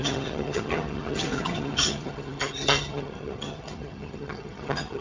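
Metal spoons and forks clinking and scraping against plates and plastic food containers during a meal, a scattering of light, irregular clicks.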